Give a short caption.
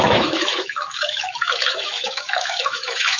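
Water splashing and sloshing as peeled cassava roots are washed by hand in a plastic basin, with several short, louder splashes and knocks as roots are handled and set into a metal pot.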